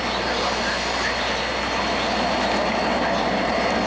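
Steady outdoor background noise with faint distant voices and a thin, high, steady whine underneath.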